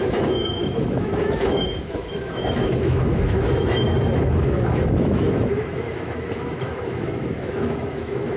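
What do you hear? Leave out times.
Miniature park train running along its track, heard from on board.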